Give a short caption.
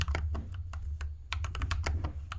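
Fast typing on a Falcon Elite mechanical keyboard fitted with Akko Ocean Blue switches and Izakaya keycaps: a dense run of key clacks in bursts.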